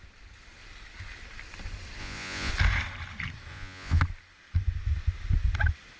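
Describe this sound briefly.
Whitewater rapids rushing steadily, heard from a kayak running them, with several sudden splashes and thuds of water and paddle against the boat and camera.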